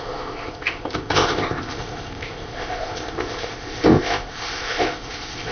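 Handling noise while unpacking a camera lens: light rustling and small taps of packaging, with two sharper knocks, one about three and a half seconds in and one near the end.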